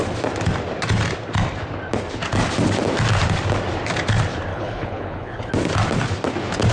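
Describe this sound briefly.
Fireworks grand finale: a rapid succession of aerial shell bursts, many bangs overlapping.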